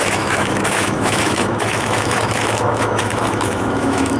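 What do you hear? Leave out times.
Aluminium foil crinkling and crackling as a foil wrap is peeled back and crumpled away by gloved hands.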